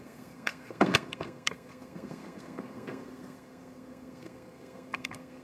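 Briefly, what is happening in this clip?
Scattered clicks and knocks from handling fabric and parts at a Kenmore 158.1040 sewing machine.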